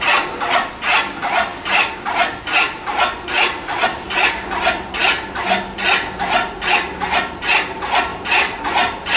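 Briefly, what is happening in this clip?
A toka (chaff cutter) running.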